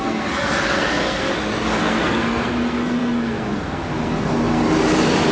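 Street traffic: road vehicles running, with a noise haze and steady engine or motor hums that shift in pitch and grow a little louder near the end.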